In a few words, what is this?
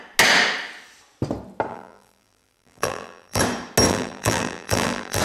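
hammer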